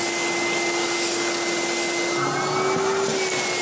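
Vacuum cleaner running steadily, a motor whine over rushing air. Its pitch lifts slightly for about a second past the middle, with two faint knocks.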